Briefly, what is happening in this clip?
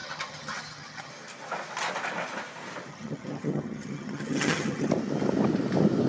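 Demolition of a concrete building by a hydraulic excavator.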